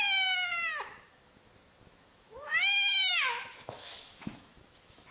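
Domestic cat giving two long, drawn-out meows about three seconds apart, each rising and then falling in pitch, with a few faint knocks after the second.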